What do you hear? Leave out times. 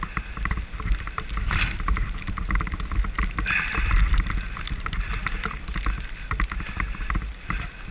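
Mountain bike ridden fast over a bumpy snow-covered trail: continuous tyre noise and rattling of the bike, with wind rumbling on the microphone.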